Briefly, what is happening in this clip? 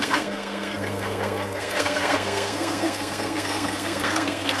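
Pedestal drill running a hole saw through rectangular hollow steel section: a steady motor hum under the grinding, scraping rasp of the saw teeth cutting the steel.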